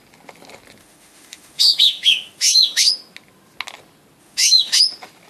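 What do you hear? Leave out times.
Blue-winged leafbird singing.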